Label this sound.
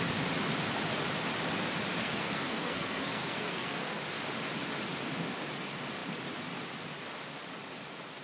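thunderstorm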